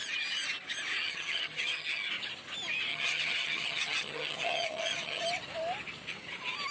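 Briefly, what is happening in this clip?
A large flock of gulls calling, a dense chorus of many short, overlapping high cries.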